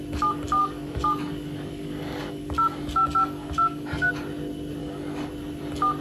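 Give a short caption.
Touch-tone (DTMF) keypad beeps from a smartphone's dialer as a phone number is keyed in: about eleven short two-note beeps at an uneven pace, in small clusters, over a faint steady hum.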